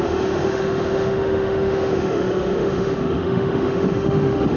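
Motorcycle engine running at a steady pitch while being ridden, laden with heavy sacks of corn.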